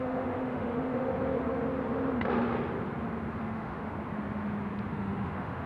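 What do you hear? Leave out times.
Airliner jet engines running at taxi idle: a steady rumble with a hum that slowly falls in pitch.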